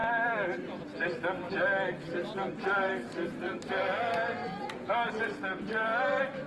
15O - Occupy Den Haag, system change